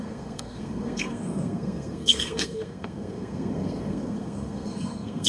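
Banded mongooses giving short, high-pitched chirping contact calls: a few scattered chirps, then a louder cluster near the end, over steady low background noise.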